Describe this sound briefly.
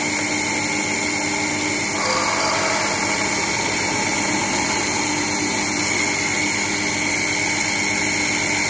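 Sherline lathe driven by a windshield wiper motor, running steadily with a constant whine while the tool cuts a copper-coloured rod.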